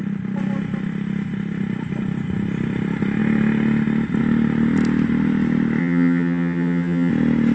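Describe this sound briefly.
Honda motorcycle converted for hauling oil palm fruit, its engine pulling steadily up a muddy incline under a full load of fruit bunches and growing louder as it approaches.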